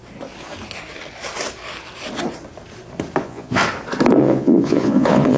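Handling noise as toy parts and packaging are unpacked on a carpet: scattered light knocks, scrapes and rustles, then a louder, low muffled sound for about a second and a half near the end.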